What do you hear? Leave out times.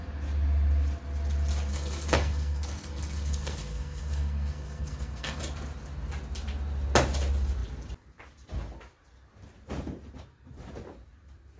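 Plastic shrink-wrap being pulled and peeled off a new mattress.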